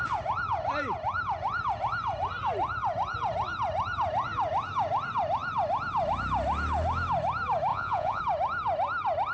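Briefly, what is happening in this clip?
Fire truck siren yelping, a rapid up-and-down wail that repeats steadily.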